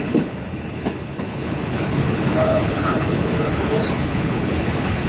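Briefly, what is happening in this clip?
Passenger train carriage rolling along the track, heard through an open window, with a steady low rumble.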